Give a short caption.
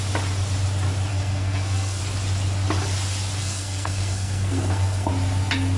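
Chicken and tomato paste sizzling in a stainless steel pan while a wooden spatula stirs, scraping and tapping against the pan many times, over a steady low hum.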